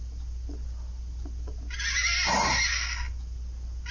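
Light knocks as a wooden puzzle piece is set into its board, then about two seconds in a recorded horse whinny, just over a second long, played thin through the toy puzzle's small speaker.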